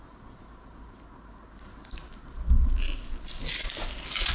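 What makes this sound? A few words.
plastic packaging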